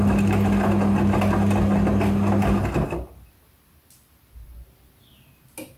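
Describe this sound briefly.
Midea front-loading washing machine running, its drum turning wet clothes: a steady motor hum with many light clicks and knocks from the load.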